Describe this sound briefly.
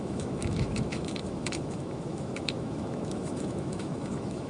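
Two cats chewing and crunching cat food from plastic trays, a steady run of small wet clicks and crunches.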